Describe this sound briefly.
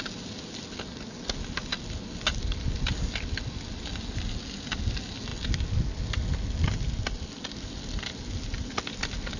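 A fish fillet frying in butter in a thin aluminium camp pan: a steady sizzle with frequent sharp pops and crackles, over a low rumble.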